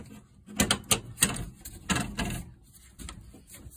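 Milwaukee Packout e-track shelf fittings and plastic mounting plate clacking and knocking against the steel e-track as they are clipped in and handled: a run of sharp knocks, loudest in the first two and a half seconds and fainter after.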